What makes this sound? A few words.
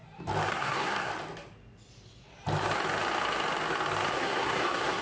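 sewing machine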